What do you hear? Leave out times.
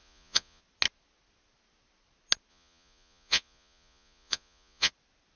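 Computer mouse clicks.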